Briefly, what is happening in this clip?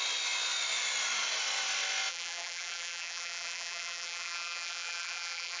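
Angle grinder with a cut-off disc cutting through a steel rod (a tractor steering shaft), a loud, steady whine and hiss of the disc on the metal.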